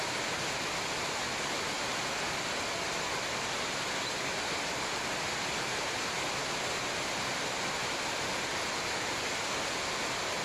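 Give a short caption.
A steady, even rushing hiss with no distinct hits or voices standing out of it.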